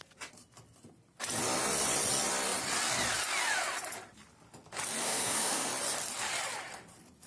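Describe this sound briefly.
A 26 mm hammer rotary drill in chisel mode, its flat chisel bit hammering into a brick wall to cut a groove.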